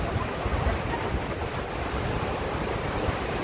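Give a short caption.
Large waterfall pouring into its plunge pool: a steady, loud rush of falling water, with wind buffeting the microphone in the low end.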